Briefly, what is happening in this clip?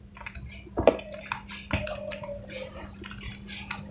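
Plastic 3x3 Rubik's cube being turned by hand: faint, irregular clicks as the front face is twisted counterclockwise.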